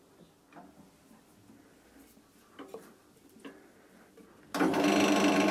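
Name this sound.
wood lathe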